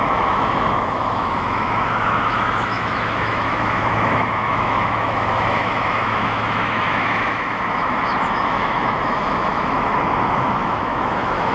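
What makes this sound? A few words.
jet engine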